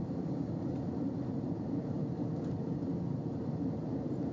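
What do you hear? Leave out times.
Airbus A321 cabin noise heard from a window seat over the wing: steady engine and airflow noise with a constant hum, the aircraft on approach with its flaps extended.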